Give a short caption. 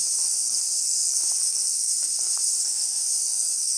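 Steady, loud, high-pitched drone of a chorus of insects in the surrounding summer trees.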